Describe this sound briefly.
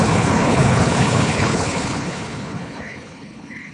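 Sea waves breaking and the surf washing up the sand.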